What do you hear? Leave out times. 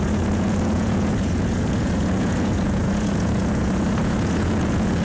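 Motorcycle engines running as a large group of motorcycles rides slowly together, a steady, very loud low rumble.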